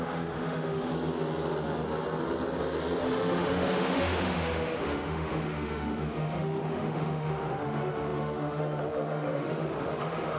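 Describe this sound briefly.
A pack of four speedway motorcycles racing, their 500 cc single-cylinder methanol engines revving up and down in pitch as they go through the bends and straights.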